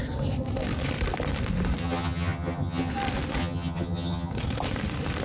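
Soft lumps of dirt crumbling and breaking apart in the hands, with powdery grit trickling down onto a wet heap in a basin. The sound is a dense run of small, irregular crackles and gritty crumbles.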